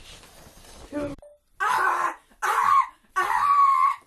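A boy lets out three loud, wordless cries, each about half a second long and the last a little longer, about two, three and three and a half seconds in. Before them comes a rustle in the first second or so.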